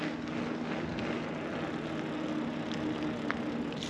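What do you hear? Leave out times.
Mountain bike rolling along a trail: the tyres crackle and crunch over the path surface with many small clicks, under a steady low hum.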